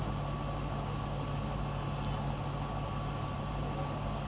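A bicycle's rear wheel spinning on a turbo trainer under steady pedalling: a constant whirring drone with a thin steady whine, unchanging in pitch.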